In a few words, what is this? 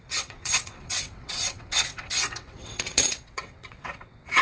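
ratchet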